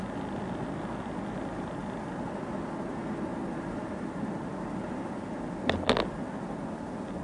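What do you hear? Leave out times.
Car driving along a city road, heard from inside the cabin: a steady engine and tyre rumble.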